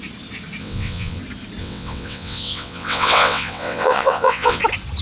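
A hooked fish thrashing and splashing at the water's surface as it is pulled in on a fishing pole line, starting about two and a half seconds in. A short run of quick pulsed calls sounds over the splashing.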